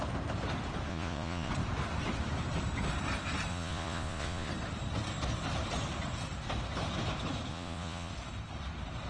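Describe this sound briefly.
Freight wagons (tank containers, a tank car and boxcars) rolling past, their steel wheels clacking over the rail joints.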